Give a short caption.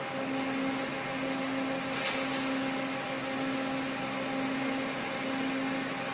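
Industrial machinery running on a production line with a double rollover machine.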